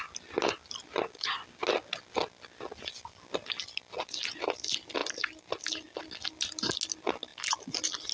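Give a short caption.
Close-miked crunching and chewing of water-soaked white slate stone.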